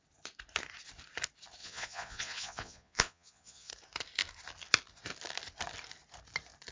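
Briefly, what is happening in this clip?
Blocks of gym chalk crushed by hand: dry crunching and crumbling with irregular sharp cracks as the blocks break apart, and powdery rustling in between.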